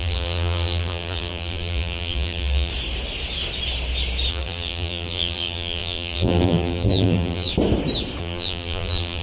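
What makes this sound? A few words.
chicks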